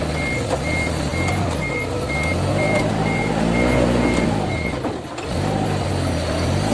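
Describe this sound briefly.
Forklift engine revving up and down, again and again, as the machine lifts, clamps and moves paper rolls.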